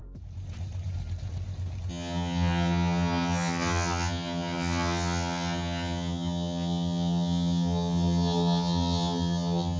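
Drag race car engine accelerating hard: the revs climb steeply, drop at a gear change about four and a half seconds in and climb again, hold steady for a couple of seconds, then rise and fall once more near the end.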